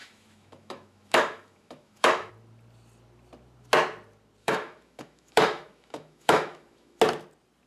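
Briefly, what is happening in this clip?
Wooden knocks and clunks from a mahogany chair frame being handled and knocked against a workbench.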